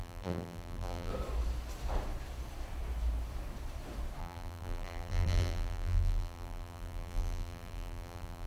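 Steady low room rumble with a few soft knocks and low thumps, the loudest about five seconds in.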